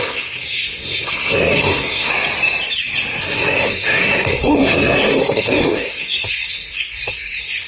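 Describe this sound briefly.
Birds chirping and calling together in the forest canopy, over a steady high background.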